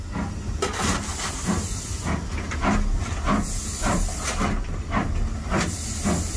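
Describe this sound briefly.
SJ class B steam locomotive No. 1323 starting away with a train.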